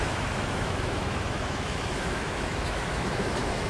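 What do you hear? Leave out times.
Steady rumble of a motorbike ride through city traffic, heard from the pillion seat.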